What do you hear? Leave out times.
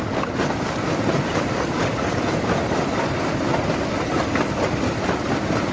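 Jaw crusher running and crushing stone: a steady, loud rumble with dense, rapid rattling and clatter.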